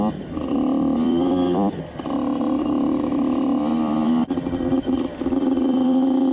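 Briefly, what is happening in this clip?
Two-stroke off-road engine under riding throttle.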